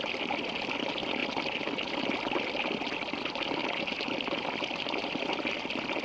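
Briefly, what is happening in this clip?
Spring water pouring in a thin stream from a wooden spout and splashing steadily into a shallow, rocky brook.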